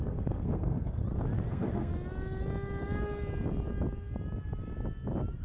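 Strong wind buffeting the microphone, with the whine of the Bixler 2 RC plane's electric motor and propeller rising in pitch about half a second in, then holding fairly steady.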